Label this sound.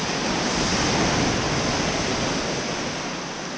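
surf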